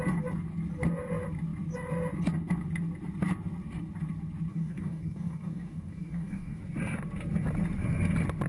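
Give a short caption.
Flexi-coil 5000 air drill with Agmaster seed boots working through stubble: a steady low drone under constant rattling and scraping from the shanks and openers in the soil.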